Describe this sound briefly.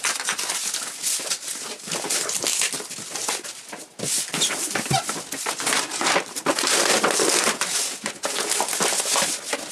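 White packing paper on a parcel being cut, torn and crumpled as it is ripped off a cardboard box by hand: irregular rustling and crinkling throughout.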